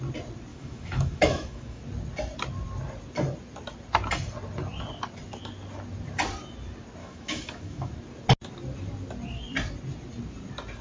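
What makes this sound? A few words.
mouse and keyboard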